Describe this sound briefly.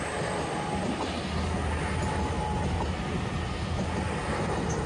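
Great Western Railway Hitachi Intercity Express Train passing close by: a steady rumble of its coaches' wheels on the rails.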